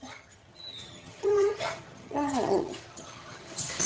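Beagle whining in two short cries, the second sliding down in pitch, then a thump near the end as the dog rolls over on the tile floor.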